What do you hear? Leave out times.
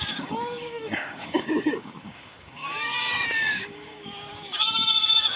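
A flock of sheep and goats bleating: about three louder, high, wavering bleats, with fainter, lower bleats from the flock between them.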